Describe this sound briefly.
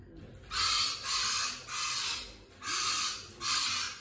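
Lorikeet screeching.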